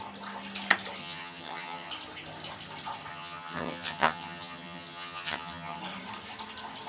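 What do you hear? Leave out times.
A small kitchen knife slicing red chili peppers on a table, with a handful of sharp taps as the blade meets the surface.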